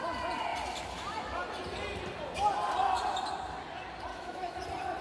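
Sounds of a futsal game on an indoor court: sneakers squeaking and the ball being struck, with players shouting. The sharpest and loudest hit comes about two seconds in.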